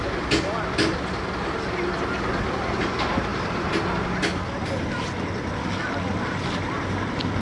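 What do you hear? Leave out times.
Pit-area ambience at a banger race meeting: an engine idling steadily, indistinct voices in the background and wind on the microphone, with a few sharp knocks.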